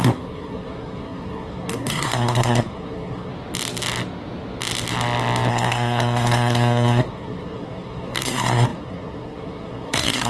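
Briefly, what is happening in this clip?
High-voltage arc from a single microwave oven transformer with no resonant capacitors, buzzing with a low hum. It comes in six bursts as the arc is struck and drawn out.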